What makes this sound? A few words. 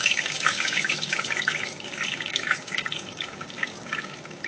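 frying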